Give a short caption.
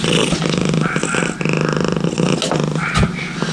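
Domestic cat purring faintly, close to the microphone.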